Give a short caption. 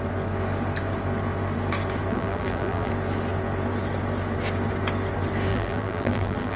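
A person chewing food and picking rice and fish from a plate with her fingers, with scattered soft clicks and squishes, over a steady low hum.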